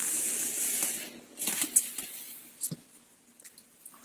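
Rustling, handling noise, heaviest in the first second and a half, then a few short clicks or taps and quieter rustling.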